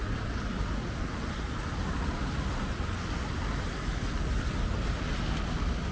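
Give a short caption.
City street traffic: cars passing through an intersection as a steady wash of tyre and engine noise, with wind rumbling on the microphone.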